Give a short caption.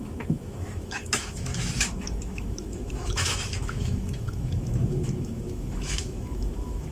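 A dog licking and nibbling at its itchy, sore front paw: irregular wet mouth smacks and clicks. The itch comes from skin wounds that are probably infected.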